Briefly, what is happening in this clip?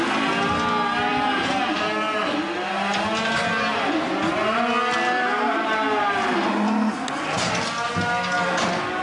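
A crowd of calves bawling inside a livestock truck during loading: many overlapping calls, each rising and falling in pitch, without pause.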